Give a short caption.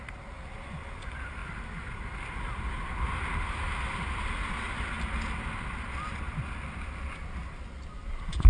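Wind rushing over a GoPro's microphone in paragliding flight, a steady hiss.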